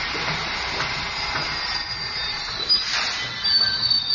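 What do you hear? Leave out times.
New York City subway train at a station.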